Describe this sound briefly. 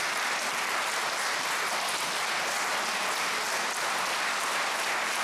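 Audience applauding steadily, a dense even clapping with no let-up.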